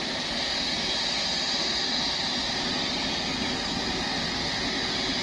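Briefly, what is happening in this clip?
Twin-engine wide-body jet airliner's turbofan engines running at taxi power as the plane moves along the runway.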